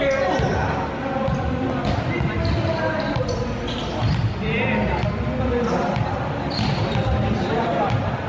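Volleyballs being struck and bouncing on a wooden gym floor: irregular thuds about once a second, echoing in a large hall, with players' voices.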